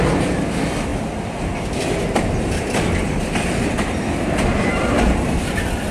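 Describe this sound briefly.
Freight train's gondola wagons rolling past, their wheels clacking over rail joints in repeated knocks, with a few brief high wheel squeals.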